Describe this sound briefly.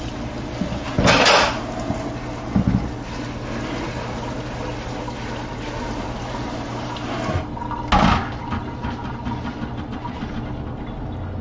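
Kitchen clatter of utensils and cookware.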